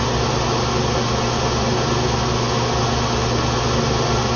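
Steady room tone: a constant low hum under an even hiss, unchanging throughout.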